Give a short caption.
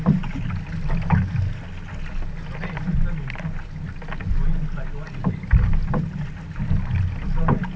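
Sprint canoe paddle strokes.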